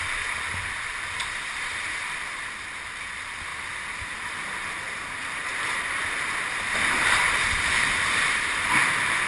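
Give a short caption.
Sea water rushing and washing around a kayak.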